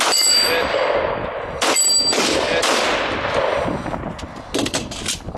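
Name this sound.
gunshot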